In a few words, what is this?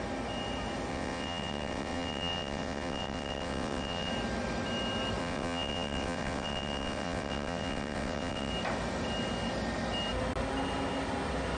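combine harvester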